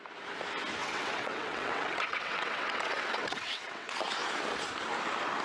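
Ice hockey on an indoor rink heard close up from the goalie: a steady scraping of skate blades on ice with sharp clacks of sticks and puck scattered through, about six of them. It fades in at the start.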